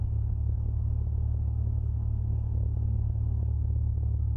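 Cessna 182RG's six-cylinder Lycoming engine and propeller droning steadily, heard inside the cabin on the landing approach.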